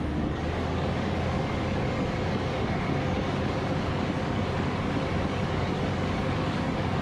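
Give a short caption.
Cat D7 crawler dozer running steadily at work: a dense, constant diesel engine and machine drone, with a faint high whine that wavers slightly in pitch.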